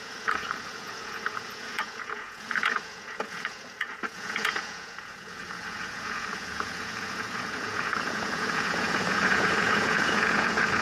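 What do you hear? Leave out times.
A trike moving off at low speed, heard through a handlebar-mounted camera: sharp, irregular clicks and knocks of rattling over bumps, with the engine faint beneath them.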